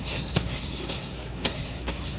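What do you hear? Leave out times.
Birds chirping, with scattered light clicks and knocks and the rustle of a paper towel being handled, over a faint steady hum.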